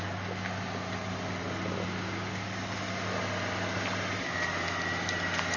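An engine running steadily with a low, even hum; its pitch shifts slightly about four and a half seconds in.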